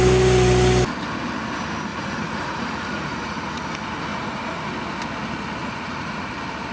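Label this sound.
forwarder engine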